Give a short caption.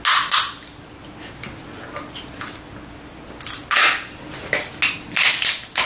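King crab shell cracking as it is broken open and cut with metal seafood scissors, close to the microphone: a scattered series of sharp cracks and snaps.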